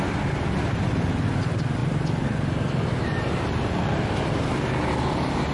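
Roadside traffic noise: a steady rumble of passing motorbikes and cars, with faint voices.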